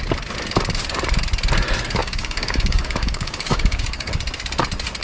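Mountain bike rolling fast down a loose gravel trail: tyres crunching over stones, with frequent sharp knocks and rattles from the bike over bumps and a low wind rumble on the microphone.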